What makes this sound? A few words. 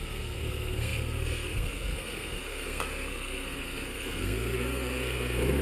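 car engine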